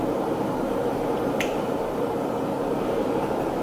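Steady low room hiss with one short, sharp click about one and a half seconds in.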